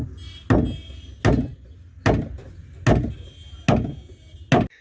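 Small hatchet striking a wooden post, seven sharp blows evenly spaced at a steady, unhurried pace.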